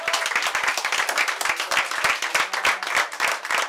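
A group of people applauding, many hands clapping at once.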